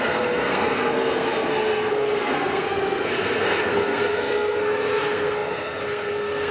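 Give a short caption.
Korean Air Boeing 777 twin-jet on final approach.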